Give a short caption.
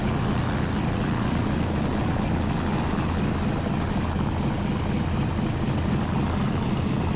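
Aircraft engines running steadily: a loud, deep, even drone with a fast beat.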